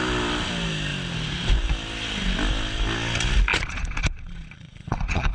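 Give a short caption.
Motocross dirt bike engine revving up and falling back again and again as the rider works the throttle along the track.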